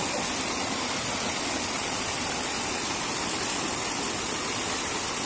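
Water of a small stream cascade rushing steadily over rocks close by, an even hiss with no change in level.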